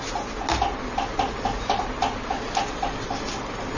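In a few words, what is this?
pips and knocks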